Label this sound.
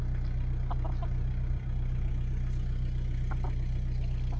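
chicken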